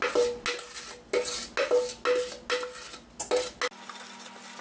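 A utensil stirring and scraping in a stainless steel mixing bowl as wet ingredients are combined into the dry flour-and-cocoa mix: repeated clinks against the metal, about two a second, most leaving a short ring from the bowl. The clinks stop about four seconds in.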